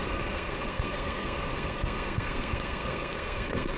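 Steady background hiss with a faint thin whine, a few soft thumps, and two sharp clicks in quick succession near the end.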